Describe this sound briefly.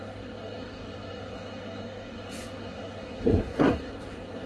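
A 120 mm, 230-volt mains fan in a fume and dust extractor running with a steady hum.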